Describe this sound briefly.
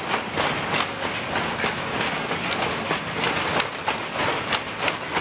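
Shuttle power looms weaving blanket cloth: a steady, rhythmic mechanical clatter as the shuttles are thrown across and the reeds beat up the weft, several looms running at once.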